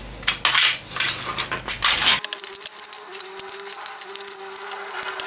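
Thin 3D-printed plastic support lines and skirt being snapped and peeled off a printed model by hand: a few sharp snaps in the first two seconds, then, after an abrupt change about two and a half seconds in, a fast, fast-forwarded run of small clicks and crackles over a faint steady hum.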